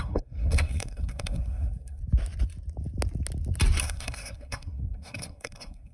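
Pry bar clanking and scraping on a rust-seized exhaust V-band clamp joint as it is worked loose: a string of sharp metal knocks, the loudest a little over two seconds in, with scraping between them.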